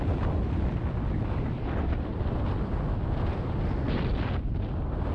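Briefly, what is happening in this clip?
Wind rushing over the microphone of a camera riding an open chairlift: a steady loud rumble.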